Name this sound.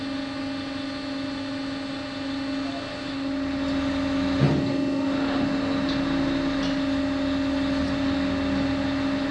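machinery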